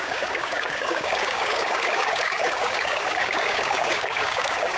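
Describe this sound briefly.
Shallow stream running over rocks, a steady rush of water.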